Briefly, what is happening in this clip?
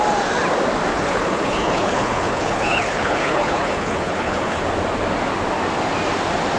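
Ocean surf breaking steadily on the beach, a continuous even rush.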